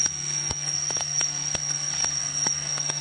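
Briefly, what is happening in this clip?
Steady drone and hiss of a light aircraft in cruise heard through its headset intercom audio feed, with a thin high whine above it and faint, evenly repeated ticks.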